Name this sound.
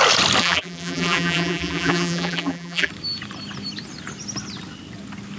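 fish splash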